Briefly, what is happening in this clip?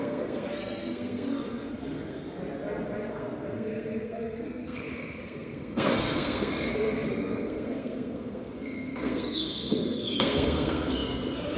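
Indistinct voices echoing in a large indoor badminton hall.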